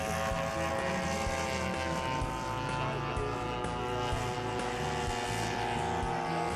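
Engine of a giant-scale radio-controlled Curtiss Pusher replica model airplane running steadily in flight, an even droning tone.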